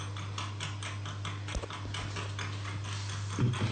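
One sharp click a little under two seconds in, typical of a computer mouse button, over a steady low electrical hum and fast, faint ticking. A short low knock or rustle comes near the end.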